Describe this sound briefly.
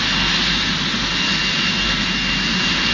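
Jet-engine sound of a model airliner built from Coca-Cola cans: a steady whine and rush, with a thin high whistle held throughout and a low hum underneath.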